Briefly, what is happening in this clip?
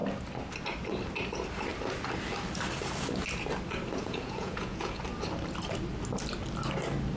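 Metal fork and spoon clinking and scraping against ceramic bowls, with a few sharper knocks, amid close-miked chewing of bakso meatball soup.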